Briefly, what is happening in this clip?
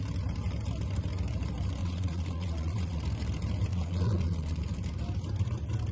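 Drag racing car engine running loudly and steadily at the starting line.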